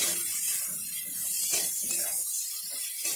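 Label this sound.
frying food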